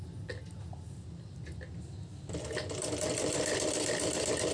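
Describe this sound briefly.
Sewing machine stitching down a folded fabric edge in two runs of fast, even rattling.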